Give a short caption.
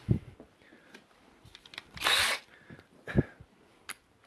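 Cordless drill run in several short bursts, its motor whine rising and falling in pitch with each pull of the trigger. A few light clicks of handling come before it.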